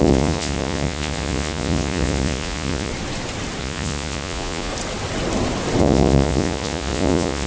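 Steady rain falling, with low rumbles of thunder; the strongest rumble swells about five and a half seconds in.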